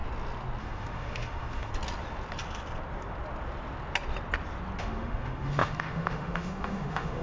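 Wind and road rumble on the microphone of a fixed-gear bicycle riding through city traffic, with sharp rattling clicks from about three and a half seconds in and a motor vehicle's engine rising in pitch from about five and a half seconds in.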